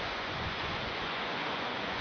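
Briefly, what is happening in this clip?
Steady wash of waves breaking on the shore.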